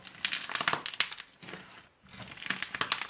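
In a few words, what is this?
slime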